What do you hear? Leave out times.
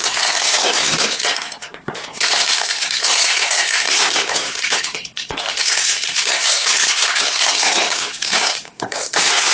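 Foil wrappers of Bowman Draft Jumbo baseball card packs crinkling and tearing as packs are opened and handled.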